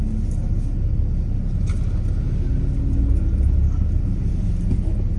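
Low, steady rumble of a car idling, heard from inside the cabin, with a few faint clicks.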